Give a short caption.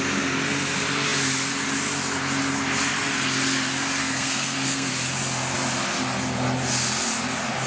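Open super stock pulling tractor's turbocharged diesel engine running loud at the starting line, its pitch shifting as it is revved.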